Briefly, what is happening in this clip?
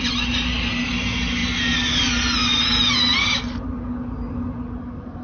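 Axial SCX24 1/24-scale C10 RC crawler's small electric motor and plastic gears whining as it drives, the pitch rising and falling with the throttle.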